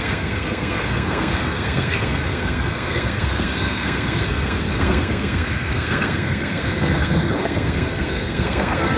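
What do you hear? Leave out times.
Freight train of loaded tank cars and hopper cars rolling past, a steady noise of steel wheels running over the rails.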